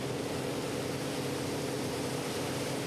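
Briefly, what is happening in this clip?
Steady drone of the 1938 diesel-electric fireboat Firefighter's engines running under way, several low steady tones over a rush of water and wind.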